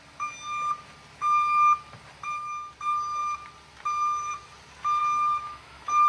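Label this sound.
backup alarm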